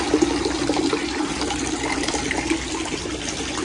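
Water running and splashing steadily as a poultry house's drinking-water line is flushed, clearing out stale water ahead of new chicks.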